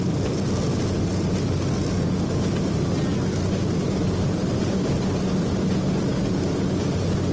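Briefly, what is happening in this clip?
A propeller plane's engine running at high power, heard inside the cabin through the open jump door as a loud, steady drone with a deep hum, during the takeoff run and climb-out.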